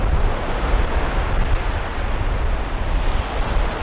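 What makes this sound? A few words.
ocean waves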